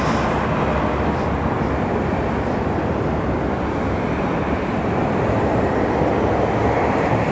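Steady, even rumble of distant city traffic across the river, with no single vehicle standing out.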